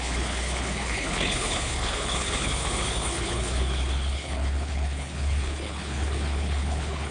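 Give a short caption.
Diesel truck engine pulling uphill with a strong low rumble, over a hiss of traffic on the wet road.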